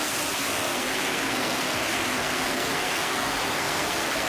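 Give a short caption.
A pack of dirt-track race cars' V8 engines running hard around the oval, their overlapping notes rising and falling as the cars go through the turns and pass. Very loud, at the top of the microphone's range.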